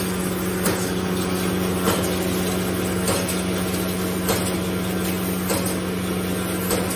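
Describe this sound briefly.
Wire straightening and cutting machine for 2–4 mm wire running: a steady hum.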